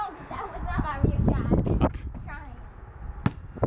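A basketball thudding on a concrete driveway, two sharp bounces about two and three and a half seconds in, with a low rumble and brief murmured voices around them.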